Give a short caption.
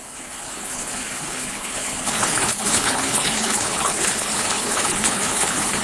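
Chicken kaldereta stew bubbling at a boil in a pan.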